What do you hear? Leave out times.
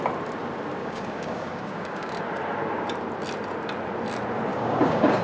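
Ratcheting wrench clicking in short, irregular runs as the rusty nut on a starter motor's main power lead is loosened, over a steady background hiss.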